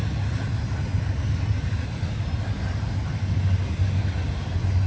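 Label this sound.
freight train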